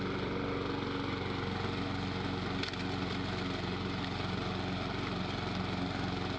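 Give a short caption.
Propane-fuelled single-cylinder Briggs & Stratton engine on a Craftsman walk-behind lawn mower running under load while cutting thick grass. The engine speed holds nearly steady, dipping only slightly, which shows the propane conversion keeping its power under load.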